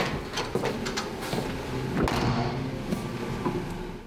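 A few knocks and thuds from someone moving about a small room, the loudest about two seconds in, with light clicks between.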